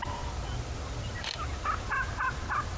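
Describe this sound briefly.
Wild turkeys gobbling, faint and repeated, their rapid rattling calls coming back several times. A few sharp clicks stand out above them.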